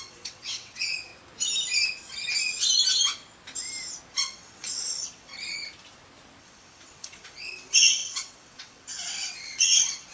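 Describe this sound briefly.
Birds at a feeding balcony, Australian magpies and small parrots.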